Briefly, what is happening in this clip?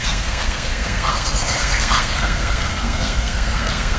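A flock of birds calling, many short calls overlapping one another, over a steady low rumble.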